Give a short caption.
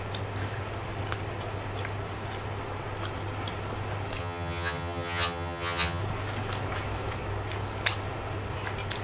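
Fingers squishing and mixing rice and curry on a stainless-steel plate, with about a dozen scattered sharp clicks and a low steady hum underneath.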